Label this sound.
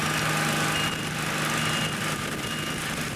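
forklift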